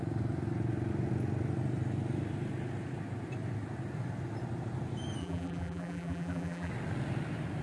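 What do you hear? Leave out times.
Road traffic at a roundabout: motorcycles and cars driving past with a steady mix of engine and tyre noise.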